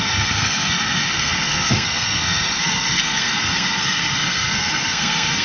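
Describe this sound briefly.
Butane soldering iron with a hot-air tip hissing steadily as it shrinks heat-seal wire connectors.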